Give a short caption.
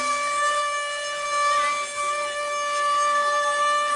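Conch shell (shankh) blown in one long steady note, sounded for the aarti.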